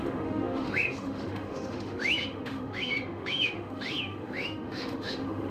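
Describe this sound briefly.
Cockatiel giving a run of about seven short, sharply rising chirps.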